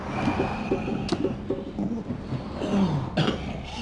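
A man coughing and clearing his throat as he catches his breath after being roughly held down, with two sharper coughs about a second in and again near the end.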